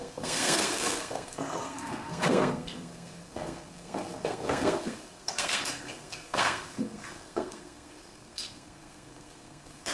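Handling noise as a PCP air rifle is picked up and set onto a padded shooting bag: scattered knocks, clicks and a brief rustle. The loudest knock comes about two seconds in.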